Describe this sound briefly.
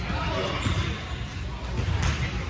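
Basketball game in a large gym hall: a basketball bouncing on the hardwood floor as it is dribbled, with repeated short knocks throughout, and players calling out to one another.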